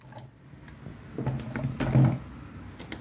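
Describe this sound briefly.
Bipod of a full-metal replica SPR rifle being worked by hand and folded: scattered metal clicks, knocks and rattles of the legs and their joints.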